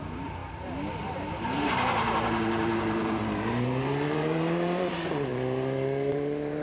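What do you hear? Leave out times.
Ford Sierra Sapphire saloon accelerating hard.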